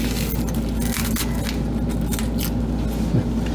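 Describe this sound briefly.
A large kitchen knife scraping and cutting as it peels the skin off a vegetable held in the hand, in irregular short strokes and small clicks, over a low steady hum.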